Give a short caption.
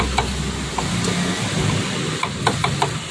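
Cleaver chopping on a wooden chopping board.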